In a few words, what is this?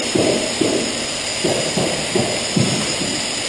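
thumps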